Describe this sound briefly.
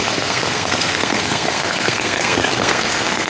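Steady heavy rain falling on wet pavement and grass, with many small sharp drop hits.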